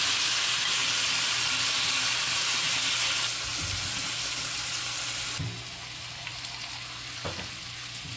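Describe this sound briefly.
Marinated chicken breasts sizzling on a hot ridged grill pan.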